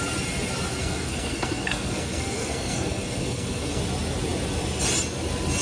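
Woodmaster WMS-300 sliding table saw running as a wooden board is fed on the sliding table through its spinning blade: a steady cutting noise, a few light clicks about one and a half seconds in, and two short, louder bursts of hiss near the end.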